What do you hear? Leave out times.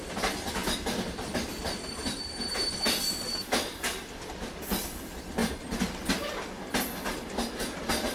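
Freight train cars rolling past on steel rails: a continuous low rumble with rapid clicking of wheels over the rail joints, and a couple of brief, faint high wheel squeals.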